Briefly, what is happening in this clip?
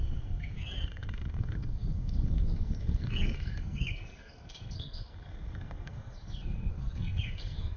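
Osprey on its nest giving short, high whistled calls in small bursts, typical of alarm calling at an intruding osprey. Wind rumbles on the microphone, with faint chirps of small birds.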